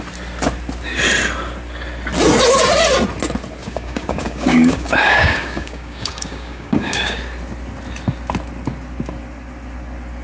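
Handling noises: a plastic bag lining a container of caught shrimp rustles in three louder bursts, about a half, two and a half and four and a half seconds in, among scattered knocks and clicks, over a steady low hum.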